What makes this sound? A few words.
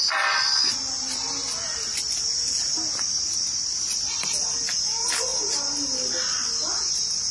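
insects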